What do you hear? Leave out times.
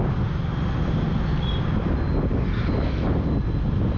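Steady wind rushing over the microphone together with the engine and road noise of a moving vehicle in town traffic, dense and low-pitched.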